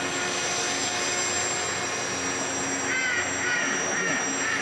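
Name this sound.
model boat motor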